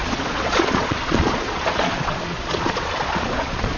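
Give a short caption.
Several people wading through shin-deep floodwater.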